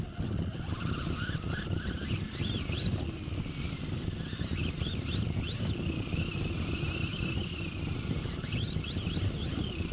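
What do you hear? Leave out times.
Large-scale RC truck driving, heard from a camera mounted on its chassis. The motor whines up and down in pitch as the throttle changes, over a steady rumble of tyres and drivetrain on pavement.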